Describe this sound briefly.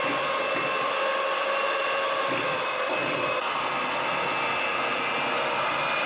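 Electric hand mixer running with a steady whine, its beaters whipping softened butter as spoonfuls of chocolate custard are beaten in to make buttercream.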